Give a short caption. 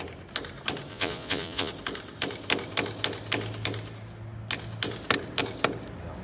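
Hammer striking a steel chisel to chip away a rendered wall.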